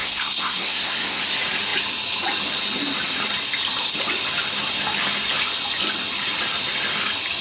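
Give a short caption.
Tap water running steadily from a faucet into a sink, with small splashes as a baby's head is rinsed under the stream and rubbed with a gloved hand.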